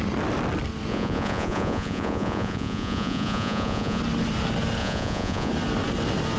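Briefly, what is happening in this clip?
Ducati Panigale V4 Speciale's V4 engine running hard at road speed, heard from on board, its pitch rising and falling.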